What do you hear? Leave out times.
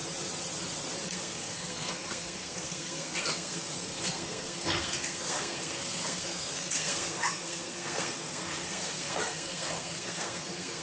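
Onion-paste masala sizzling in hot oil in a metal kadai, with a metal spatula scraping and clicking against the pan at irregular moments as it is stirred. The masala is being fried down until the oil separates.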